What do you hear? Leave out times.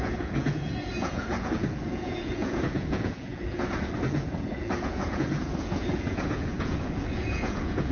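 Intermodal freight cars, trailer-carrying spine cars and double-stack well cars, rolling past at close range: a steady heavy rumble with the wheels clicking rhythmically over the rail joints and a few short high squeals now and then.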